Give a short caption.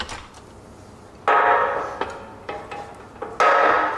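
Hand ratchet clicking in quick runs while suspension-arm bolts are driven into a steel car frame.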